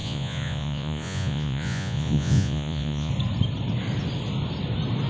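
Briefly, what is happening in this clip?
Pakistan Railways HBU-20 diesel-electric locomotive approaching with a passenger train, its low rumble growing steadily louder, while crows caw.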